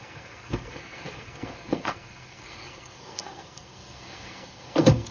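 A few faint small metal clicks as a removed bolt is handled, then near the end a cordless impact driver starts loudly and keeps running, backing out the next 8 mm wheel-well-liner bolt.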